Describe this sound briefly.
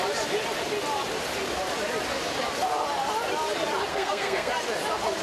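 Indoor swimming pool during a freestyle race: a steady murmur of spectators' voices mixed with the splashing of swimmers.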